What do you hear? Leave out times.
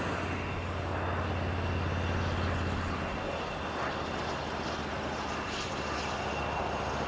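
Cessna 510 Citation Mustang light business jet arriving, its twin turbofans giving a steady rushing roar.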